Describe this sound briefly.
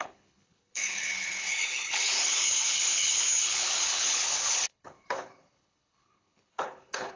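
Claw hammer driving nails through a wooden batten into plywood: a few knocks.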